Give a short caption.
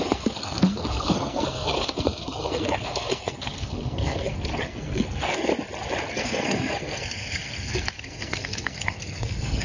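Pond water sloshing and splashing without a break as a dog swims.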